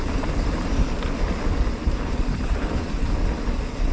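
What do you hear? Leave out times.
Mountain bike riding down a rough trail.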